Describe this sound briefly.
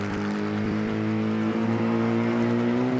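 Light single-seat autogyro's engine and pusher propeller running.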